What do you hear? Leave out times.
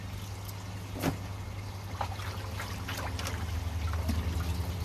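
Water sloshing, splashing and dripping as bristle filter brushes are swished through a koi pond filter's vortex chamber and lifted out to drain, with a few sharp knocks. A steady low hum runs underneath.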